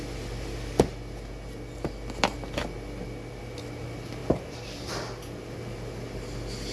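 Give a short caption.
Shredded cabbage filling being tossed by hand in a large metal pot: soft rustling with a few sharp knocks and clinks of the pot.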